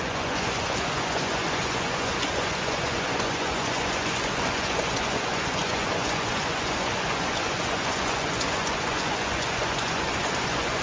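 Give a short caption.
Steady rain falling, an even hiss, with scattered sharp drips ticking close by.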